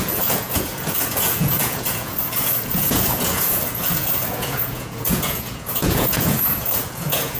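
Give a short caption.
Boxer's footwork while shadowboxing.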